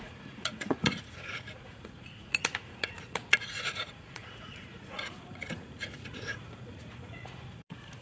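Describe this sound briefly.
A wooden pestle thumps into a wooden mortar a couple of times.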